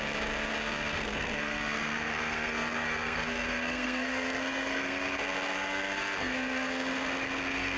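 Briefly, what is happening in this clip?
Triumph Street Triple R 675 cc inline-three with Arrow exhausts run without baffles, at full throttle on track: the engine note climbs with speed and steps through several upshifts.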